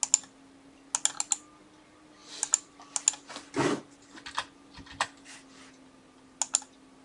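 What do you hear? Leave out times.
Computer mouse and keyboard clicks at a desk: scattered sharp clicks, many in quick pairs, as menu items are clicked and a few keys typed.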